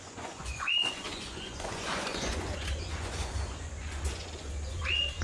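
Caged parrots calling: two short whistled calls that rise and then hold, one about a second in and another near the end, over a low background rumble.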